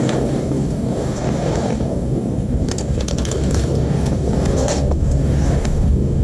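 Wind rumbling steadily on the microphone, with a few light clicks and rustles of clothing and handling about two and a half and four and a half seconds in.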